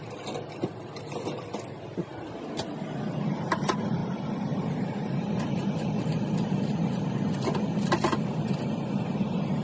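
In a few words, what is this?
motor hum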